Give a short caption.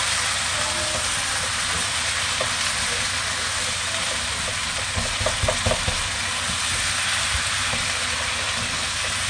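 Smoked duck and vegetables sizzling in a hot coated wok while a silicone spatula stirs and turns them, with a few sharp knocks against the pan.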